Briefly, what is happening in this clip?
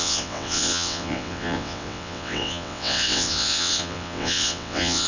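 A litter of newborn piglets squealing while they crowd and jostle at a nursing sow's teats, in repeated short, harsh bursts with brief high squeaks among them.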